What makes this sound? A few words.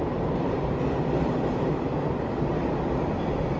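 subway train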